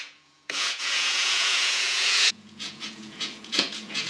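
Sanding of a foam surfboard blank during shaping: a steady rubbing noise that stops for about half a second near the start and resumes, then about two and a half seconds in turns into quieter, separate back-and-forth strokes, a little over two a second.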